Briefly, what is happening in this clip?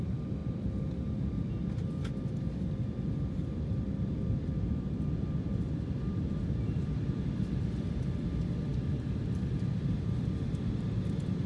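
Steady jet airliner cabin noise, engine and airflow drone heard from a window seat during the descent. A faint steady whine runs over the low noise, with a few light ticks.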